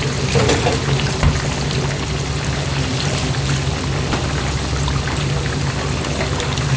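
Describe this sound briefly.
Water running in a restaurant kitchen over a steady low hum.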